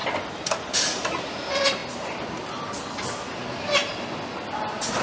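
Car assembly-line factory noise: a steady background din with scattered, irregular sharp clicks and knocks of tools and parts.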